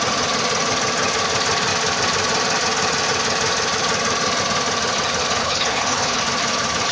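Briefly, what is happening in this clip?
VW Polo 1.2 12V three-cylinder petrol engine idling with a rapid, even pulsing, heard close up from the engine bay.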